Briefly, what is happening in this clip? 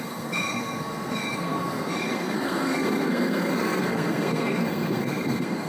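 NJ Transit passenger train departing.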